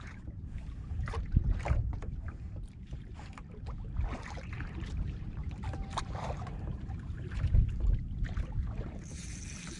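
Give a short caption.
Wind on the microphone and water noise aboard a small fishing boat at sea, a steady low rumble with scattered knocks and clicks from handling gear.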